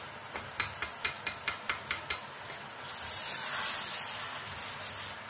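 Chicken masala sizzling in an open pressure cooker while a spatula stirs it. The spatula knocks against the pot in a quick run of about nine, some four a second, then the sizzling hiss swells louder about three seconds in.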